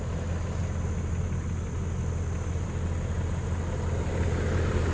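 A truck engine idling steadily with a low hum, getting a little louder toward the end.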